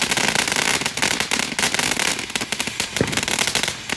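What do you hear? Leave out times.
"Take A Hit" fountain firework crackling continuously with a dense, rapid spatter of small pops as it sprays sparks.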